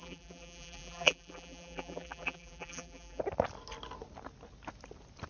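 A metal spoon clicking and scraping against a cast-iron pot-lid pan of saucy tteokbokki, with quiet chewing; a sharper clink about a second in and a few more light clicks a little past halfway.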